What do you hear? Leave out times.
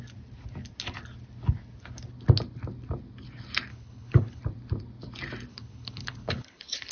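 A silicone spatula stirring a thick chili-paste marinade in a glass bowl, with light taps and clicks.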